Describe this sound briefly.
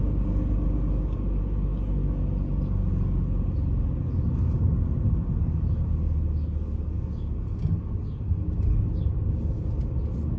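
Road noise heard from inside a moving car: a steady low rumble of engine and tyres, with a faint engine note that shifts as the speed changes.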